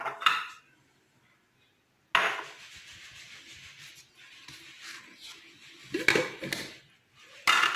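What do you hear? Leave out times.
Glass tumblers knocking and clinking as they are handled and set down on a granite countertop. There are a few separate knocks.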